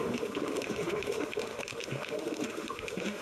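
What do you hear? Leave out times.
Underwater sound recorded by a camera held below the surface.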